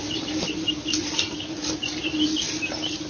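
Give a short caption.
Small birds chirping rapidly and without pause, with scattered rustles and clicks, over a steady low hum.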